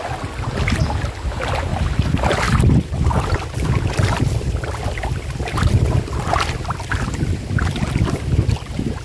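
Wind buffeting the microphone: an uneven low rumble that swells and falls, gusting hardest about two and a half and five and a half seconds in.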